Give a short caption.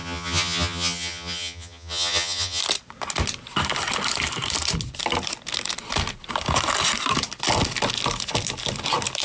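Foil trading-card packs and their packaging crinkling and tearing as they are handled and opened, with irregular crackles and sharp clicks.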